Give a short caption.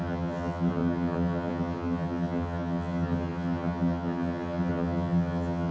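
Car cabin noise while driving: a steady low rumble of engine and road.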